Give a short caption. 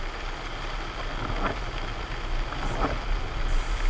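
Steady low rumble with a haze of noise, broken by scattered short knocks and squeaks.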